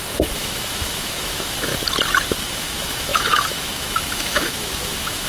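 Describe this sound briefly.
Muffled underwater sound heard through a camera housing.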